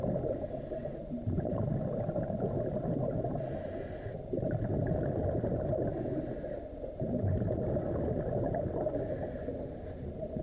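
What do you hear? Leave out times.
Underwater noise picked up by a submerged camera.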